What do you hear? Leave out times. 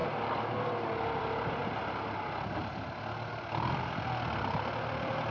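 Large Kubota diesel tractor running steadily under load as it pulls a disc plough through dry, cloddy soil, with scattered knocks and an on-and-off wavering squeal.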